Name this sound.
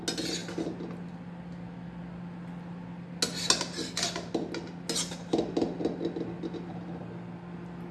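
pots and pans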